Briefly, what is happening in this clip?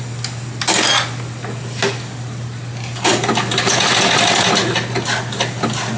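Electric home sewing machine stitching in several short bursts.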